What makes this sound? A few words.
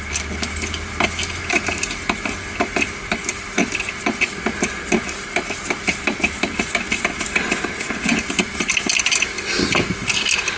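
puzzle pieces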